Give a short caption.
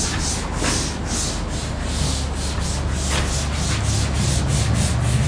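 Yellow chalkboard duster being rubbed back and forth over a chalkboard to wipe off chalk writing.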